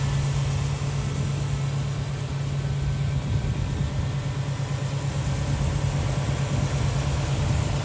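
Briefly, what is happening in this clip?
1968 Pontiac Firebird's 350 HO V8 with a four-barrel carburettor idling steadily.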